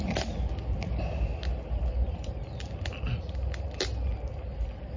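Wood fire crackling under a cooking pot of not-yet-boiling water, with scattered small clicks and two sharp snaps, about half a second in and about four seconds in.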